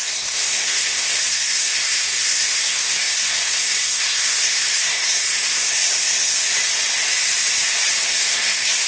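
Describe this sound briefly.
Plasma cutter set to 50 amps cutting half-inch steel plate.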